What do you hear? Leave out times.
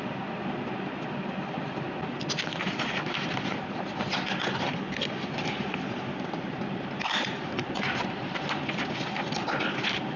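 Printed sticker sheets of paper being handled close to the microphone.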